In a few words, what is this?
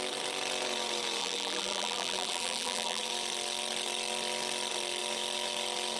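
garden tractor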